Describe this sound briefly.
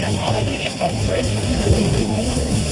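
A small boat's motor running steadily under way through rough water, with wind on the microphone and faint voices in the background.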